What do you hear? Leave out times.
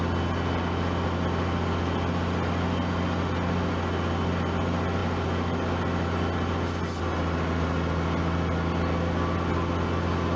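Heavy diesel truck engine running at a steady speed close by: the bed truck pulling the spun-out cement bulker.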